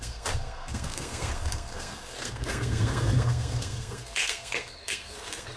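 Handling noise from clear plastic wrapping rustling inside a cardboard box, with a few sharp clicks about four and a half and five seconds in, over a low steady hum.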